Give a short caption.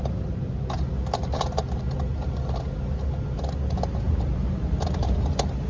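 Jeep engine running at low trail-crawling speed, heard from inside the cab, with frequent light clicks and rattles from the vehicle as it rolls over rough ground.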